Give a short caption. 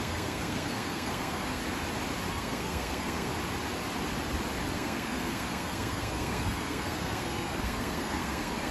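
Heavy rain pouring steadily, an even hiss without changes.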